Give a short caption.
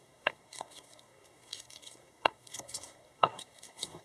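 Stone pestle pounding ginger in a stone mortar.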